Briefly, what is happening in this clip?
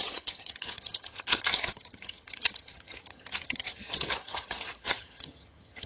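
Foil booster pack of Pokémon trading cards being torn open by hand, the wrapper crinkling and crackling in quick irregular bursts as the cards are pulled out.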